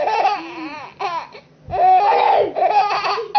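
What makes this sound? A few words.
baby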